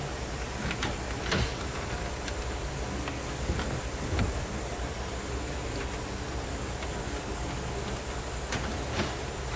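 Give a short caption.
Hands working on plastic dashboard trim: scattered clicks and knocks.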